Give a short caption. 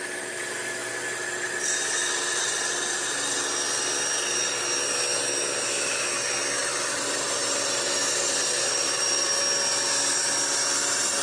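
Table saw running and ripping through a glued-up hardwood cutting board.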